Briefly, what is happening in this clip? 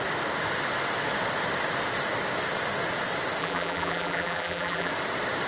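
Flood torrent of water and debris rushing down the river channel: a steady, even roar with no breaks.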